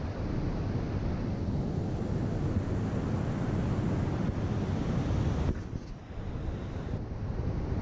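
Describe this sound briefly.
River water rushing over a weir, a steady roar with wind buffeting the microphone.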